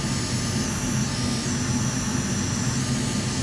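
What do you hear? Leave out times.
Hot air rework station blowing as it heats a circuit board from beneath to desolder a connector, together with a fume extractor fan running: a steady airy hiss over a low hum.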